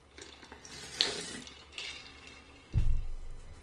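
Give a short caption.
A person drinking from a tumbler: soft sipping, slurping and swallowing sounds with a small click.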